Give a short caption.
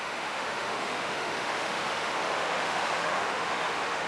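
Ocean surf breaking along the beach.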